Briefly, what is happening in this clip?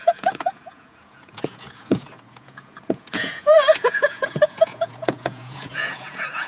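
Silver gulls jabbing their beaks at a car windscreen to reach chips on the dashboard behind the glass, making a few sharp knocks. These come between two bursts of quick, high, up-and-down yelping, which are the loudest sounds.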